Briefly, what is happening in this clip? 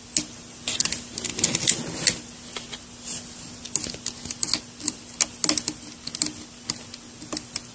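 Sparse, irregular light clicks and taps of a metal loom hook against the plastic pegs and stretched rubber bands of a Rainbow Loom as bands are hooked and looped.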